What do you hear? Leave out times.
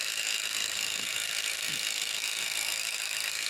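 Electric pet clippers with a 2 mm blade running steadily as they shave through matted fur, their whine shifting in pitch a few times as the blade meets the mats.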